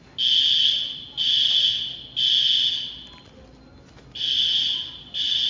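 Building fire alarm horn sounding high-pitched blasts in a repeating three-beat pattern: three blasts, a pause, then the next set begins. This is the temporal-three evacuation signal, here set off during a test of the alarm system from its panel.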